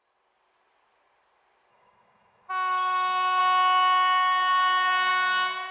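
Diesel locomotive air horn, from a Fiat-built SU45 locomotive, sounding one long blast of about three seconds. It is a chord of several steady tones that starts suddenly and fades out, over the faint noise of the train approaching.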